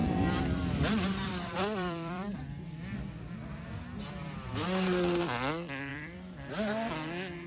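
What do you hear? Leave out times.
Motocross dirt bikes riding, their engines revving up and down with the pitch rising and falling, several at once.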